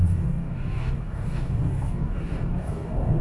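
Footsteps on a pavement, about one step every three-quarters of a second, over a steady low rumble.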